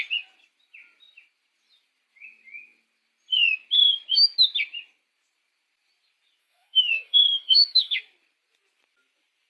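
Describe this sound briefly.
Pied bushchat (decu) singing prolifically.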